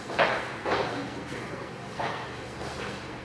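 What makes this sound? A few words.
thuds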